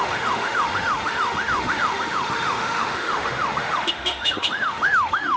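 Ambulance siren yelping, its pitch sweeping up and down about three times a second as the ambulances drive off. About three and a half seconds in, a short run of higher beeps joins briefly.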